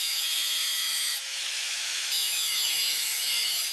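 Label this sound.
angle grinder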